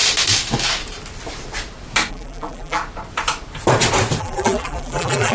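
Scattered clicks, taps and scrapes of a screwdriver and hands at the screws of a metal computer case's side panel, with a sharp click just after the start and another about two seconds in, and a busier run of taps and scrapes in the second half.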